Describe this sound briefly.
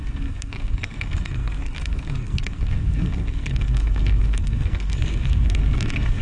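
Wind buffeting an action camera's microphone on a moving chairlift.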